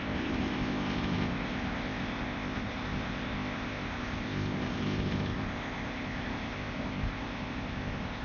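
French bulldog snoring in its sleep: a low, rough rumble that swells slightly with each breath, about every four seconds.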